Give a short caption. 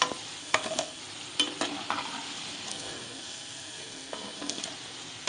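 Moong dal fritters sizzling as they deep-fry in hot oil in a pan, with scattered light clicks and scrapes of a metal slotted spoon against the pan as they are lifted out.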